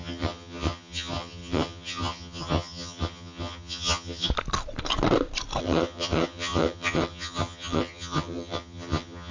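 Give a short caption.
Hard ice and crushed ice being bitten and chewed close to the microphone: loud, rapid crunching made of many sharp cracks.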